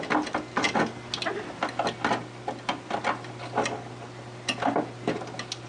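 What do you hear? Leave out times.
Sleeved PSU extension cables and their plastic connectors being handled and pushed through a PC case's cable grommets: irregular clicks, taps and rustles, with a low steady hum underneath.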